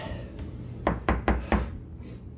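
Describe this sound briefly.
A man breathing hard through the burn of extreme chili heat.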